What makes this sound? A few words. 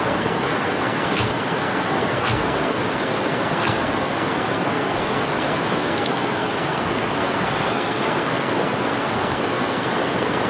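river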